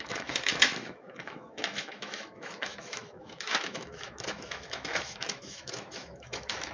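Scissors cutting through brown pattern paper: a run of irregular crisp snips with the paper crackling.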